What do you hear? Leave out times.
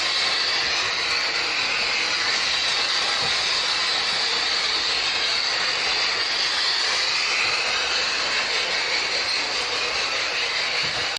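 G scale model steam train running along its track, a steady whirring hiss from the motor and wheels.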